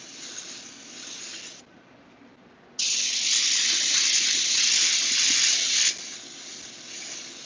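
Iwata Eclipse airbrush hissing as it sprays paint to shade the painting, in spurts on the trigger. A steady hiss stops about one and a half seconds in. After a pause of about a second it comes back much louder for about three seconds, then runs on more quietly and cuts off near the end.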